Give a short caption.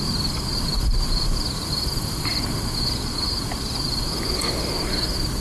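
Singing insects in a steady, evenly pulsing high-pitched chorus.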